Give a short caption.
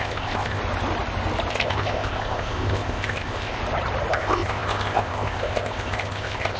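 Water sloshing and splashing in a gold pan as it is swirled and rocked in shallow muddy water, washing sand and gravel over the rim, with a few sharp clicks of gravel against the pan.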